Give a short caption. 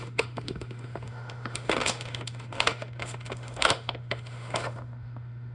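Plastic and cardboard toy packaging crinkling, with sharp clicks and cracks as small plastic figures are handled and pushed out of their box.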